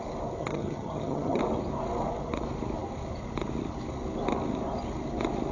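Domestic cat purring close to the microphone, the purr swelling and easing with its breaths about once a second.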